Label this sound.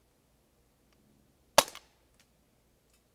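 BB pistol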